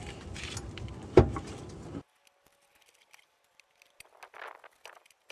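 Handling noise from a manual transmission being worked into place under a GMC Sonoma pickup: one sharp metal clunk over a noisy background. About two seconds in the sound cuts off abruptly, leaving faint scattered clicks and taps.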